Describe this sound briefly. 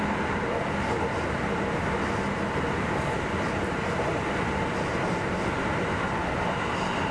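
Running noise of a Kintetsu 1253-series electric train, heard from inside a passenger car.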